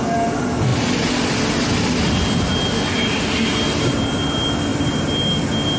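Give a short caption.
Haas EC-400 horizontal machining center running a cycle: a steady machine hum.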